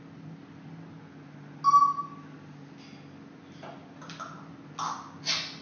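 Congo African grey parrot giving one short, sharp whistle, then a run of short raspy squawks that grow louder near the end.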